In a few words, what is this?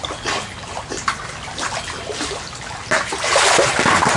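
water splash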